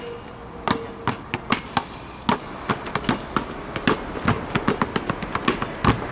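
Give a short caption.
Basketballs dribbled on hard ground in rhythm.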